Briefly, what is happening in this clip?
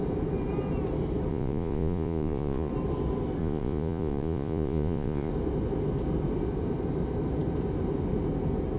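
Airbus A321neo cabin noise in flight.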